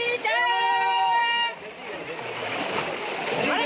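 A man's long, drawn-out shout in the first half, then splashing water from bathers ducking and scooping water in a shallow pool, growing louder toward the end.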